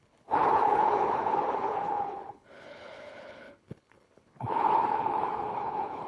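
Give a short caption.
A man breathing slowly and deeply, recovering after a set of high knees.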